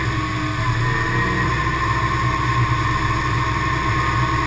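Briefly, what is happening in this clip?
Farm machinery engines running steadily, a tractor pulling a grain cart beside a combine, with a constant hum and high whining tones while the combine's auger unloads shelled corn on the go.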